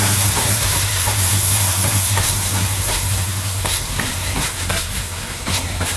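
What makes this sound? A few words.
freight train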